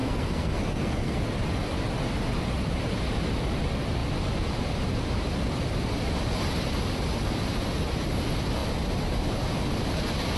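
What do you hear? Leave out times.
Water pouring through an open dam spillway, a steady even rush of water.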